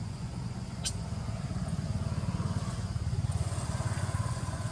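Motorbike engine passing by, growing louder to a peak about three and a half seconds in and then fading.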